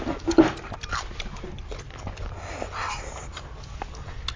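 People chewing and biting into grilled pork intestines and raw vegetables: a scattered run of sharp crunches and mouth clicks.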